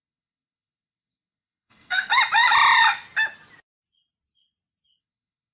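Male red junglefowl crowing once, about one and a half seconds in: a short crow of under two seconds, its last note a little apart.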